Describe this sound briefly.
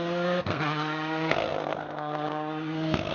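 Rally car engine at high revs, its pitch climbing through each gear and breaking off at the gear changes.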